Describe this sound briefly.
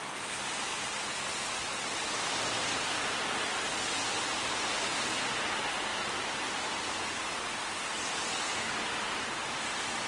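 Steady rain falling, an even hiss.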